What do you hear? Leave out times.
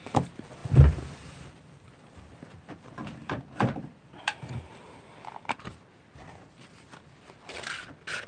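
Stamped card stock being handled and set down on a craft mat.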